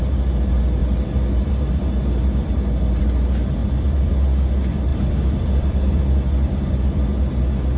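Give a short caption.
Cabin noise inside an Embraer 190 on final approach, heard near its wing-mounted GE CF34 turbofans: a steady, loud low rumble of engines and rushing air, with a faint steady whine above it.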